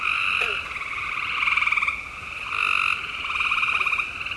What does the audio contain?
Several different species of frogs croaking and singing on a pond in central Wisconsin in June. Two clips stitched together smoothly so you shouldn't be able to hear where they are joined. Recorded with a Tascam DR-40.
toads, lake, amphibians, frogs, pond, wetland, swamp, wisconsin